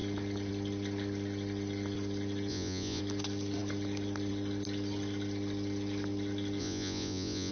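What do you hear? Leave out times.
Aquarium pump humming steadily with an even electrical hum.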